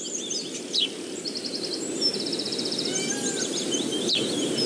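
Outdoor rural ambience: several birds chirping and trilling over a low steady rumble, slowly growing louder. Two sharper, louder calls stand out, about half a second in and near the end.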